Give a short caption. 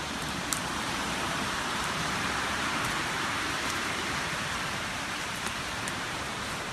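Steady wash of small waves on a stony shore, a continuous hiss with no break.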